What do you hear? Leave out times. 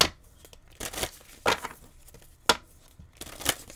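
A deck of oracle cards being shuffled by hand: quick, irregular clicks and slaps as the cards slide against one another.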